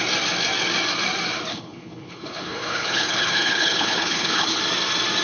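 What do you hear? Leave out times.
Traxxas TRX4 Sport RC crawler's stock brushed electric motor and drivetrain whining, the pitch rising and falling with the throttle in several runs.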